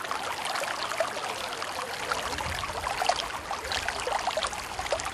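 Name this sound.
stream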